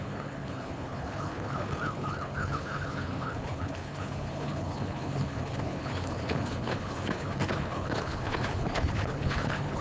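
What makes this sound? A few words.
footsteps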